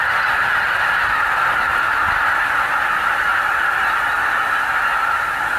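A large flock of wild geese calling in flight: many birds honking and cackling at once, blending into a steady, dense chorus.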